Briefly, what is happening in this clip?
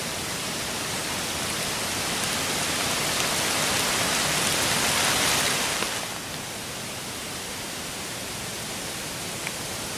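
A steady woodland hiss with a few faint ticks, likely a gray squirrel moving through dry fallen leaves.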